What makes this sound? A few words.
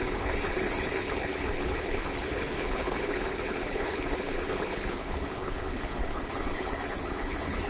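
liquid pouring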